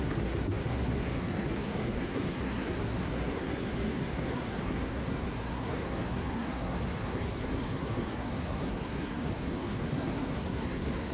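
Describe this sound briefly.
White water rushing and churning out of a stone culvert at a pond outlet, a steady rush of noise.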